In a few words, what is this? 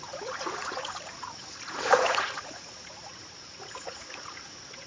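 wading water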